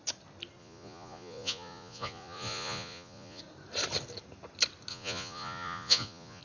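Close-up eating sounds of a patin (pangasius catfish) head in curry eaten by hand: sharp lip smacks and sucking clicks as meat is sucked off the bones, with chewing in between.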